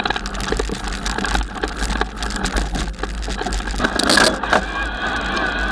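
Haibike Xduro FatSix fat-tyre e-mountain bike riding through fresh snow, heard from a camera mounted on the bike: a steady low rumble of wind on the microphone, with frequent small rattles and knocks from the bike and one louder jolt about four seconds in.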